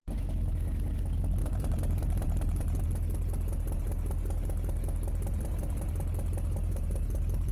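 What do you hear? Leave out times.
1979 GMC truck's engine idling loudly and steadily through newly fitted Thrush glasspack mufflers, giving a deep exhaust note.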